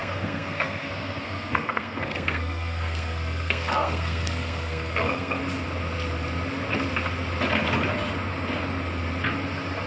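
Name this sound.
excavator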